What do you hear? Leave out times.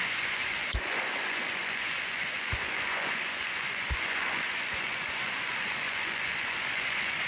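Muddy floodwater from the season's first rain rushing and churning over rocks down a normally dry desert arroyo, a steady rush broken by a few sharp knocks.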